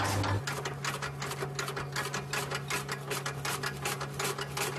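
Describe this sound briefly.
Motor-driven chaff cutter with a large flywheel chopping green fodder: a steady hum under quick, regular chopping clicks from the blades.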